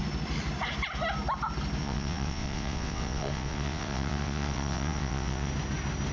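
Front-loading washing machine on a fast spin, its drum giving a loud, steady, rapidly pulsing rumble as the cabinet shakes hard enough to walk across the floor.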